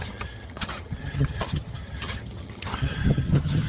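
Hiking footsteps crunching through thin snow on a rocky trail, the boots fitted with Yaktrax rubber traction cleats; a string of uneven steps, with a louder low rumble near the end.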